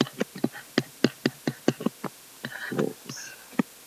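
Pen stylus clicking and scratching against a tablet PC screen while handwriting: a quick run of sharp clicks, several a second, thinning out after about two seconds, then a brief muffled sound about three seconds in.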